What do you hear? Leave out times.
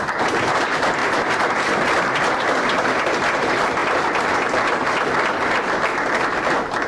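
Audience applauding.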